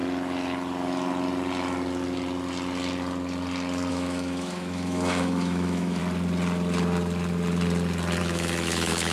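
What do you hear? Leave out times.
Piston-engined propeller aircraft running with a steady engine note.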